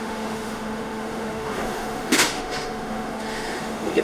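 Steady hum of kitchen appliances, with one short sharp clatter a little over two seconds in.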